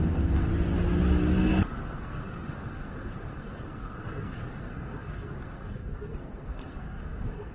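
Street traffic with a nearby car engine humming steadily. About one and a half seconds in, the engine sound drops off suddenly, leaving quieter, distant city traffic noise.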